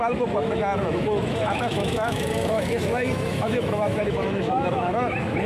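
A man speaking continuously, with a steady hum of street traffic beneath his voice.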